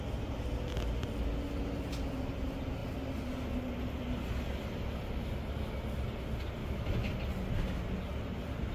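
Cabin noise of a moving public bus: a steady low rumble of engine and road noise, with a few light knocks and a faint steady whine for a few seconds after about a second and a half.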